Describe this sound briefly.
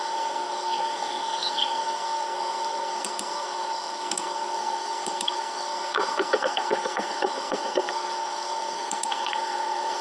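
Computer mouse clicks scattered throughout.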